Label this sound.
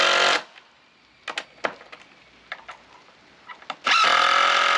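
power saw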